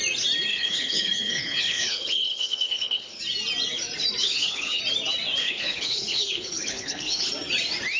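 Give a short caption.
Oriental magpie-robin singing, with several other songbirds singing at once.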